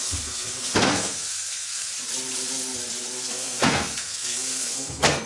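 A fly-like buzzing hum broken three times by loud thumps of a body bumping against window glass, like a fly hitting a windowpane, over a steady hiss of running tap water.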